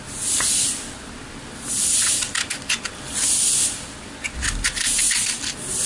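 Small kitchen knife scoring young, raw tinda (round gourds): four short crisp cutting strokes about every one and a half seconds, with light clicks and taps of the knife and gourds in between.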